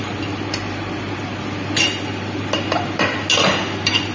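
A utensil scraping and clinking against a glass baking dish while a piece of baked tajine is cut out. A handful of sharp clinks begin about two seconds in, the loudest about three and a half seconds in.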